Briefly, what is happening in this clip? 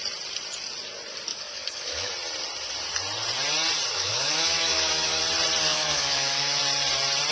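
Gas chainsaw cutting into a large wooden stump.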